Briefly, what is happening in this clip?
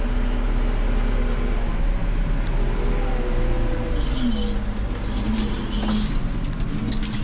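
Tractor engine running, heard from inside the cab.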